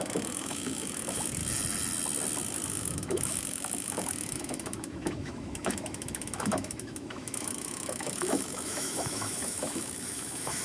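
Wind buffeting the microphone over water noise on an open boat, with a fast run of clicking from the fishing reel for a couple of seconds near the middle as the striped bass pulls against the bent rod.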